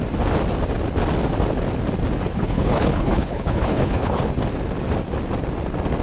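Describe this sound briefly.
Steady wind rushing over the microphone at the open window of a moving passenger train, mixed with the train's running noise on the rails.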